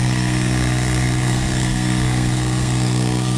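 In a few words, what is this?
air ratchet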